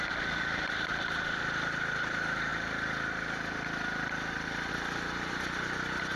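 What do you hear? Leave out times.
Go-kart engine running continuously, its pitch rising and falling as the kart speeds up and slows through the lap, with a few short knocks.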